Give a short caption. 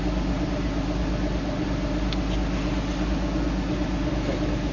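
Vehicle engine running steadily at a constant pitch, with no revving.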